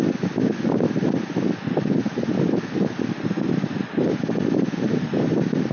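Irregular low rumbling and rustling noise on a phone microphone, rising and falling in uneven gusts, with no clear voice or machine tone.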